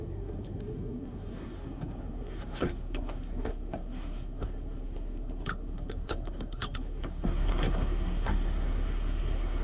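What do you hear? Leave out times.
Car engine running, heard from inside the cabin, as a steady low hum with scattered clicks and knocks.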